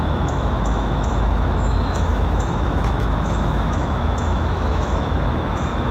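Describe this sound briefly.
Outdoor evening ambience.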